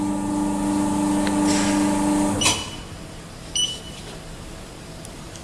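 Automatic guillotine paper cutter's motor humming steadily, then stopping with a click and a short beep about two and a half seconds in. About a second later a control-panel key press gives one short high beep.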